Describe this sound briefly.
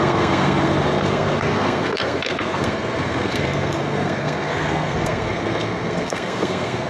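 Road traffic: vehicle engines running and passing by, swelling and fading.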